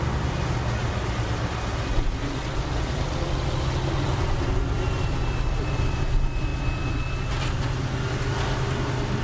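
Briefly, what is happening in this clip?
Heavy diesel engine of earthmoving machinery running steadily with a deep rumble.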